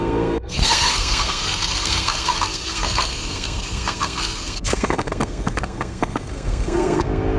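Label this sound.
air compressor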